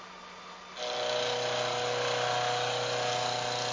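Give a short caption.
A vertical milling machine's cutter milling a flat on a metal shaft held in a dividing head.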